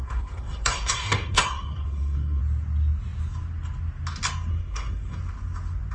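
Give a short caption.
A nut being threaded by hand onto a bolt of a steel bumper bracket, making scattered light metallic clicks and ticks in small clusters over a low steady hum.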